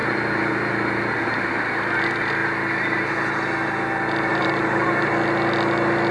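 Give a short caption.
Subaru WRX's turbocharged flat-four engine running at a steady cruise, heard from inside the cabin over road noise.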